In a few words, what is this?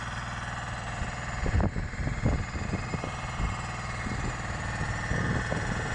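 engine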